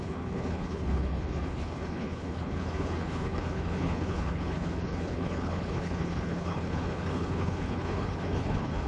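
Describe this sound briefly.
Engine and tyre noise of a moving motor vehicle heard from inside the cabin: a steady low drone whose engine pitch slowly rises and falls as it drives along.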